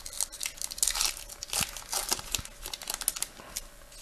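A 2022 Topps Heritage baseball card pack's wrapper being torn open by hand and crinkled, a quick run of ripping and crackling that is busiest in the middle.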